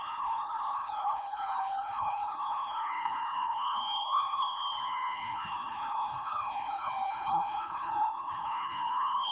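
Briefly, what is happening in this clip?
Police vehicle sirens in a convoy.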